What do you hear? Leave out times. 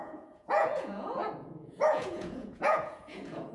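Chihuahua barking at someone at the door.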